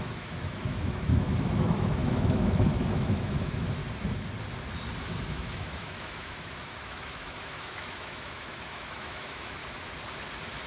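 A roll of thunder over steady rain: it builds within the first second, is loudest about two to three seconds in, and dies away by about six seconds, leaving the rain's steady hiss.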